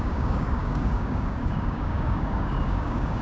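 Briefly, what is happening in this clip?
City street traffic: a steady wash of vehicles running and passing, with a low engine rumble.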